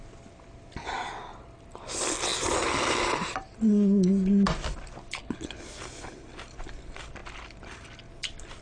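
A woman slurping cold noodles and chilled broth from a bowl: one loud slurp of about a second and a half near the middle, after a fainter one, then a short hummed 'mm' and small clicks of chewing.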